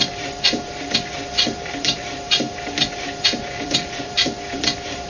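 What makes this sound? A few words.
model steam engine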